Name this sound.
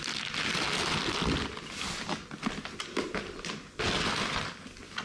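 plastic wrap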